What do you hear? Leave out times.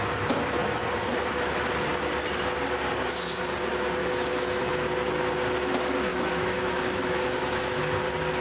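Metal spinning lathe running steadily with a large metal dish turning on it, giving a loud, even machine noise with a steady hum.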